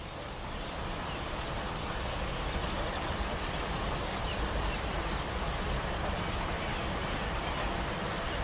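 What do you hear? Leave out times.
Jet engines of an Airbus A321-200 on final approach and landing: a steady, deep rushing noise that grows gradually louder as the airliner nears.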